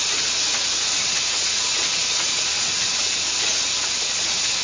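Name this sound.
steam engine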